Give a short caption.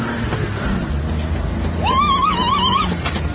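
A car's engine running, heard from inside the cabin.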